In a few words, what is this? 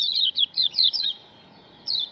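white-eye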